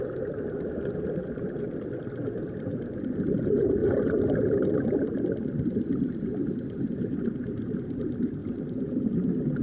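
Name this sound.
underwater noise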